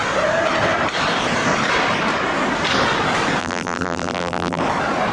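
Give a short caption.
Ice rink din during a hockey game: a steady rushing noise of skates on ice and the arena, with a few faint sharp knocks.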